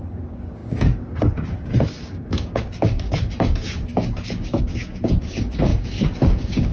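A small dog chewing a crunchy treat: a run of crunches about two or three a second, starting about half a second in.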